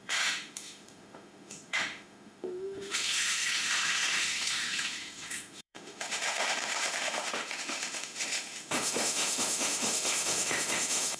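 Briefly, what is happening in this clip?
Plastic housing pieces of a National EZ7410 cordless screwdriver set down into a stainless steel tray with a few sharp clacks.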